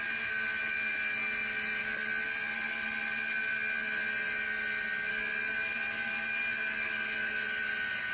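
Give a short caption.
Electric positioner motor of a motorised satellite dish mount whirring steadily with a high whine as it swings a 1.2 m Channel Master dish across the satellite arc.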